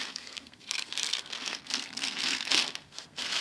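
Thin plastic garbage bag being handled and crumpled, crinkling in irregular bursts with a couple of short lulls.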